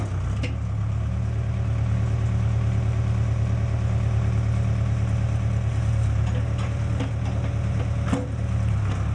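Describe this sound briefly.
Diesel engine of a Case 580 Construction King backhoe loader running steadily under load. Over it come repeated sharp cracks and crunches of splintering wood as the bucket tears out and rakes through the garage's timber roof framing.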